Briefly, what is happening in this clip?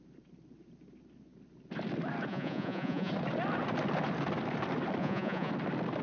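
Hoofbeats of a band of galloping horses on rocky, dusty ground, loud in two stretches.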